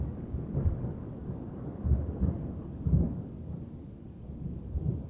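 Thunder rolling in a long low rumble, with several heavier surges between about a half and three seconds in, then dying away.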